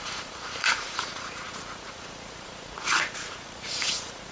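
Sheet of origami paper being folded and smoothed flat on a wooden table: a sharp tap about a second in, then short paper rustles around three and four seconds in.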